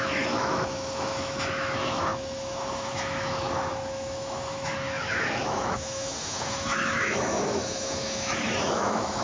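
Dyson DC33 vacuum cleaner running with a steady whine while its hose tool is worked over carpeted stairs. The suction hiss rises and falls roughly once a second with the strokes over the carpet.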